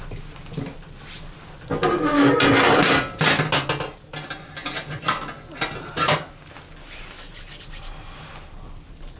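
Split wood being shoved into a wood stove's firebox, scraping and rattling for about two seconds, then a few sharp metallic knocks as the small iron firebox door is swung shut and latched.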